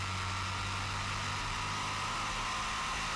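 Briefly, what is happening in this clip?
Sport motorcycle engine at speed on track, loud over heavy wind and road rush. The revs climb and fall.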